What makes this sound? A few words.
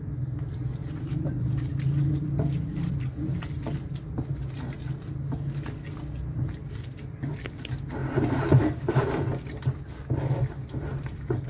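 kneading meat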